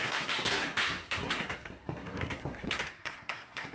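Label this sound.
impacts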